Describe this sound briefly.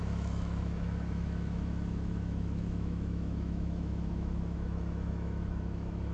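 A small boat motor running at a steady speed, an even hum with a low rumble, with wind and water noise around it.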